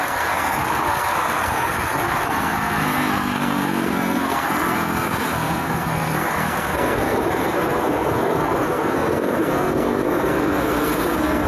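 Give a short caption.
Motorcycle engine running at road speed over a steady rush of wind and road noise; the engine note rises and falls a few times as the rider speeds up and eases off.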